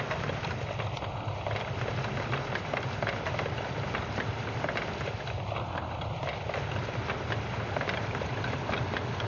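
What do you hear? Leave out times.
Water-wheel-driven mechanical scarecrows beating festival drums: a steady, rapid, uneven clatter of wooden sticks and cams knocking, kept up without a break.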